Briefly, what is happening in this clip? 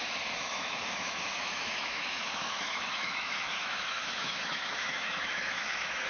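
Peppercorn A1 Pacific steam locomotive 60163 Tornado passing with its train of coaches.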